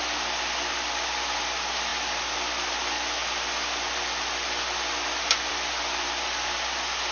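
Steady background hiss with a low, even hum, broken once by a single sharp click about five and a half seconds in.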